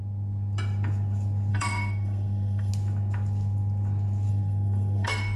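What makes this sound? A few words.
dishes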